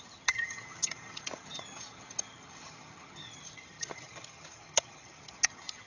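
Baseball infield practice: a series of sharp knocks and pops as a baseball is hit and fielded, the ball smacking into leather gloves, the loudest about four and a half seconds in.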